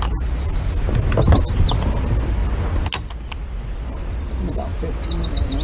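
A songbird singing two short runs of quick down-slurred high notes, about half a second in and again near the end. A single sharp click, the loudest sound, comes about two and a half seconds in.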